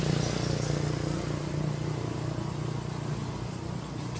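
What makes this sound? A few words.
vehicle engine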